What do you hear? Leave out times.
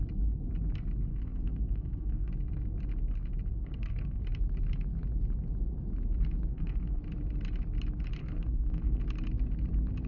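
Car driving along a narrow, rough country road, heard from inside the cabin: a steady low rumble of engine and tyres with a faint hum, dotted with frequent small clicks and ticks.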